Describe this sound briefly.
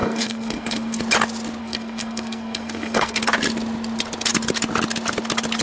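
Thin steel plates of 1084 and 15N20 clicking and clinking faintly and irregularly as they are laid on one another by hand into an alternating-layer stack. A steady low hum runs underneath.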